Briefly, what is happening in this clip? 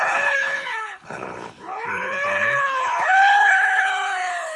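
Jungle cat giving a threat display.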